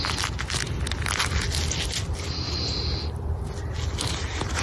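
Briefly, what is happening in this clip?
Latex balloon skin tearing and being peeled off a frozen water-balloon ice ball, with rubbery scraping and scattered sharp crackles.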